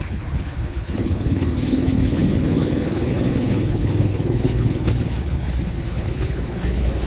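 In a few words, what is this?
car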